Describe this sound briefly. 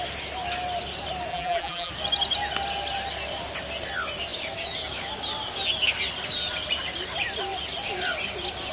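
Lake ambience: crickets keep up a steady high-pitched drone while frogs call over and over in a lower voice and birds chirp throughout.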